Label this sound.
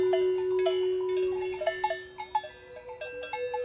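cowbell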